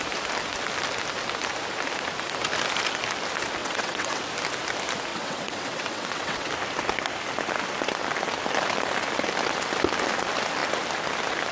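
Steady rain falling on a tarp overhead, with scattered heavier drops and a few sharp clicks, the sharpest about nine and a half seconds in.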